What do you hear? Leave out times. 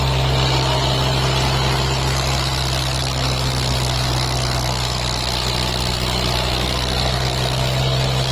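Diesel tractor engines, a Kubota among them, running flat out and steady under heavy load as two tractors hitched back to back pull against each other in a tug-of-war. The pitch holds with no revving or let-up.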